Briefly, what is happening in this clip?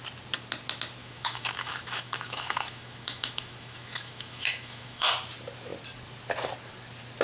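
Pressed eyeshadow being scraped and pried out of its pans with a metal tool: irregular scratching and crumbling of the powder, with clicks and taps of the tool against the metal and plastic pans.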